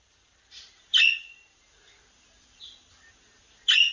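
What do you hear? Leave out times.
Budgerigar calling.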